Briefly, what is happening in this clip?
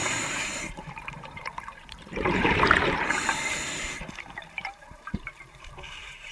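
Scuba regulator exhaust recorded underwater.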